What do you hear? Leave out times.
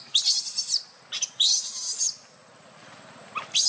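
An infant macaque crying in four bouts, each a rising squeal that breaks into shrill, harsh screeches, typical of a hungry baby begging to nurse.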